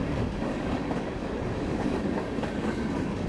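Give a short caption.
Freight cars rolling past close by: a steady, loud noise of steel wheels on the rails, with scattered clicks of wheels over rail joints.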